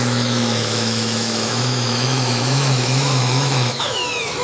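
Ford farm tractor's diesel engine pulling a weight-transfer sled under full load, holding a steady note that wavers slightly near the end of the pull. About three and a half seconds in, the engine note cuts off and its pitch falls away as the power comes off.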